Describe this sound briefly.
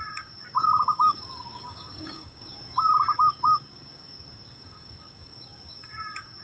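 Zebra dove cooing.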